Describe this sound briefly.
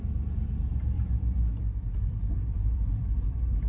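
Supercharged LT4 V8 in an OBS Chevy pickup, rumbling steadily at low revs while the truck creeps along, heard from inside the cab.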